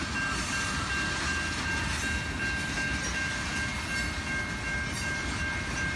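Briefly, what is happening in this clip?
Freight train of tank cars and covered hoppers rolling steadily past: a continuous low rumble of wheels on rail with scattered faint clicks, and a steady high-pitched whine held throughout.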